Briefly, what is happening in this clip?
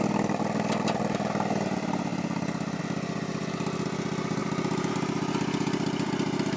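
Riding lawn mower engine running while the mower drives through floodwater.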